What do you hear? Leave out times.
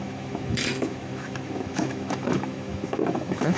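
Cyma MP5K airsoft electric gun being handled during disassembly: scattered small clicks and knocks of its plastic and metal parts against each other and the table.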